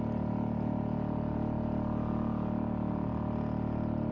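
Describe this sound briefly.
Suzuki 2.5 hp outboard motor running steadily, driving a small kayak along a canal.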